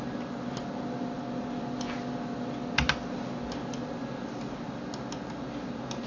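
Scattered clicks of a computer mouse and keyboard, about eight in all, the heaviest just past two and a half seconds in, over a steady low hum.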